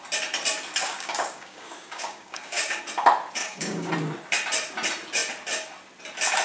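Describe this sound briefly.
Cavalier King Charles Spaniel nosing at its stainless-steel food bowls, which clank and rattle repeatedly against each other and the tile floor.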